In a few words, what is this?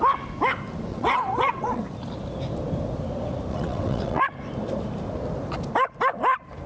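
dog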